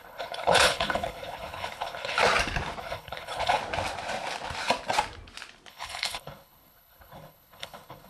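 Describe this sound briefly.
Cardboard trading-card blaster box being slit open and its flaps pulled apart, with the card packs taken out: irregular rustling and crinkling of cardboard and foil wrappers.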